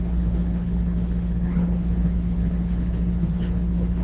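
Steady low mechanical hum of a train passenger carriage.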